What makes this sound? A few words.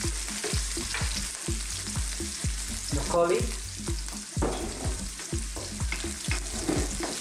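stir-frying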